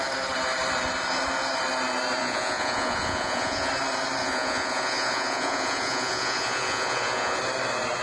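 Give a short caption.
Large multirotor drone hovering, its propellers and electric motors giving a steady, many-toned buzz.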